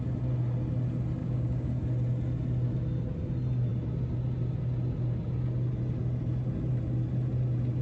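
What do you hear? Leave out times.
New Holland TX68 Plus combine harvester, with its 310 hp Iveco engine, running steadily under working load while unloading grain through its auger, heard from inside the cab: a loud, even, low hum.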